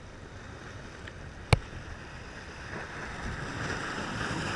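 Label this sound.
waves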